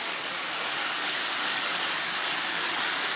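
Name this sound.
printing press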